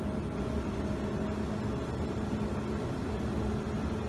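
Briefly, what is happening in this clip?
Steady cabin noise of a Bombardier CRJ-200 airliner in flight, heard from inside the cabin: a constant rush of airflow and its two rear-mounted turbofan engines, with a steady low hum and fainter higher tones.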